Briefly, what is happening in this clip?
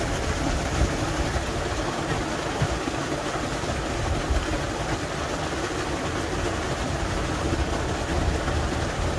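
Small waterfall spilling down a rock face a few metres away: a steady, unbroken rush of falling water.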